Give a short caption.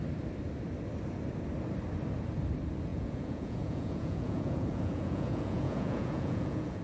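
Ocean surf breaking: a steady roar of waves that swells and eases as they break.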